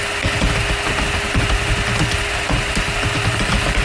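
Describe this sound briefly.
Typing on a computer keyboard: a run of irregular key clicks, with a faint steady hum underneath.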